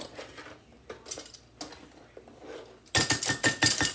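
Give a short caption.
A spoon scooping brown sugar out of a plastic container and tapping it into a glass measuring cup: a run of scrapes and light clinks.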